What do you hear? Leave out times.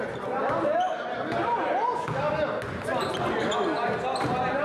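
Basketball dribbling and bouncing on a hardwood gym floor during live play, with voices from the players and crowd echoing in the gym.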